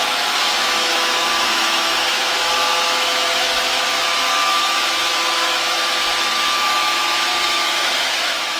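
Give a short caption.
iRobot Roomba 580 robot vacuum running across a hard parquet floor: a steady whir of its vacuum motor and brushes, with several high whining tones held over a hiss.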